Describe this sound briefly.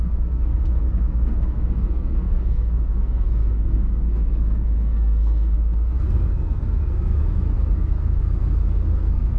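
1979 Ford F-250 pickup driving along, heard from inside the cab: a steady low engine drone and road noise.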